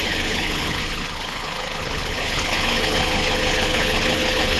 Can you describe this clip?
Sound effects > Other mechanisms, engines, machines
clip auto (13)
Description (Car) "Car Idling: whirring fans, moving pistons, steady but faint exhaust hum. Close-range audio captured from multiple perspectives (front, back, sides) to ensure clarity. Recorded with a OnePlus Nord 3 in a residential driveway in Klaukkala. The car recorded was a Toyota Avensis 2010."
Auto, Avensis, Toyota